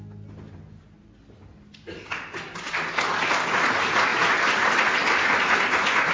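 An orchestra's last held chord dies away, then after a short hush a theatre audience breaks into applause about one and a half seconds in, quickly building to steady, full clapping.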